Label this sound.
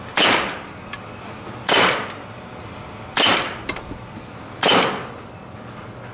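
airsoft pistol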